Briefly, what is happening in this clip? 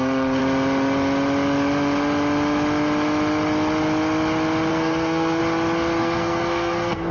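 BMW M3's twin-turbo inline-six running hard on a track lap.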